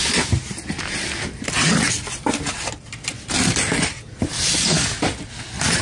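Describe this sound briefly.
Orange utility knife slitting the packing tape along a cardboard box's seams, with cardboard scraping as the box is handled. The noise comes in several separate strokes.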